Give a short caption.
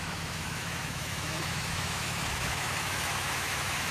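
Small waves washing on a sandy shore.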